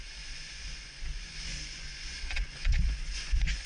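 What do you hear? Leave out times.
Sled being towed fast over snow: wind buffets the action camera's microphone and the sled hisses as it slides.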